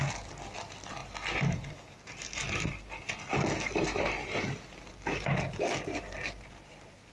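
Plastic sleeve rustling and crinkling while a tablet in it is handled and lifted out of its cardboard box, with small knocks and clicks from the box. The rustling dies away near the end.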